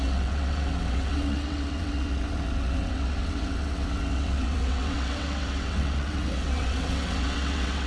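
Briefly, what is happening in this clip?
Diesel engine of a Volvo excavator running steadily, its pitch shifting a little a few times as it works.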